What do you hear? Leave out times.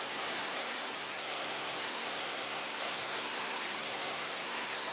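Waterfall cascading over rocks on a mountain creek: a steady, unbroken rush of water.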